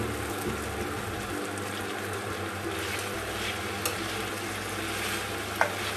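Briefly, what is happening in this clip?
Chicken and vegetables sizzling in a frying pan as a spatula stirs and tosses them, with a few sharp taps and scrapes of the spatula against the pan. A steady low hum runs underneath.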